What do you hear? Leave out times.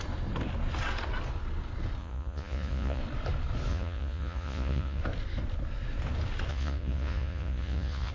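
Mountain bike ridden over a rough trail: a steady low rumble of wind and rolling noise on the microphone, with frequent clattering knocks from the bike over bumps.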